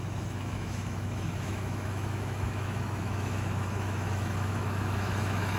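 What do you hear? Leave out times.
Komatsu D85EX crawler bulldozer's diesel engine running steadily while the dozer pushes a blade-load of earth and rock, growing louder as it comes closer.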